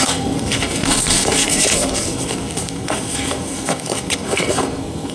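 Paper and cardboard packaging handled as a parcel is unboxed: scattered rustles and light taps, with a sharper knock about a second in.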